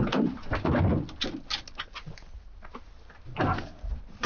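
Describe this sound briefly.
Hounds being lifted out of a pickup's dog box: scuffling, collar and leash handling and the dogs stirring.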